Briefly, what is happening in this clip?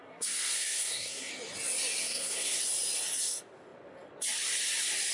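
Fiber laser tube-cutting machine cutting a pattern into a metal tube.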